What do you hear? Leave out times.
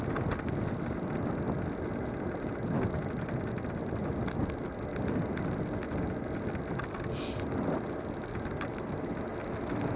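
Steady wind rush over the microphone and road noise from an electric scooter riding along a road in car traffic.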